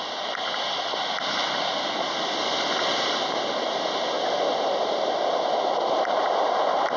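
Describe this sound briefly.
Surf breaking and washing up a pebble beach.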